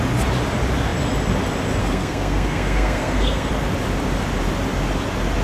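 Steady hum of city road traffic: a low rumble with an even hiss over it and no distinct single vehicle.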